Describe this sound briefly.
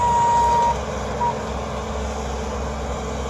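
Bobcat T590 compact track loader's diesel engine running steadily as the machine works the ground.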